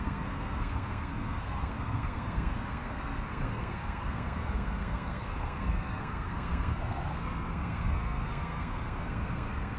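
Outdoor city-park ambience heard while walking a paved path: a steady hum of distant city traffic with a low rumble underneath, and faint, irregular footstep ticks on the concrete.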